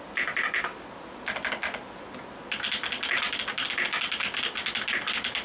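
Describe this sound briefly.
Mechanical keyboard typing test: lubed Massdrop Holy Panda tactile switches under GMK keycaps, on an FR4 plate in a Duck Orion V3 board.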